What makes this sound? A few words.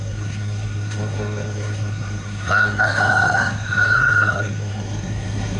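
rooster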